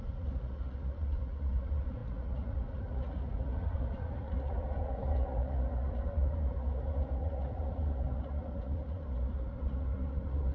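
Road traffic at a busy junction: a steady rumble of cars, vans and a bus passing and pulling away, with a faint engine hum rising a little about halfway through.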